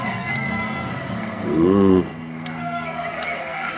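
Electric wheelchair drive motors whining as the radio-controlled base drives, the whine drifting in pitch with speed over a steady low hum. A short voice sound comes about two seconds in.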